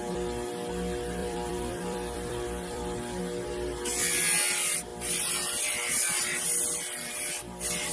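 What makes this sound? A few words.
bench grinder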